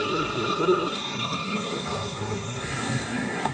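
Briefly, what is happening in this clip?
Siemens IGBT-VVVF inverter and traction motors of a Keikyu New 1000 series train whining in several tones that slide steadily down in pitch as the train slows.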